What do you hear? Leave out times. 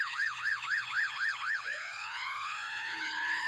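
Fire engine sirens sounding together.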